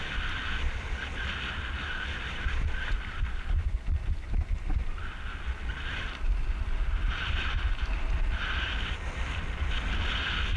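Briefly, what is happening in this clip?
Mountain bike rolling down a rough gravel track, heard through a bike-mounted camera. Wind buffets the microphone over a steady rumble, and the camera jolts over stones in frequent knocks.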